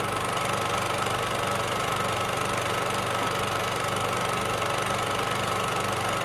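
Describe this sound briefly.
Steady mechanical running drone with a low hum and a constant high tone on top, unchanging throughout: the background noise of a silent amateur film transferred to video.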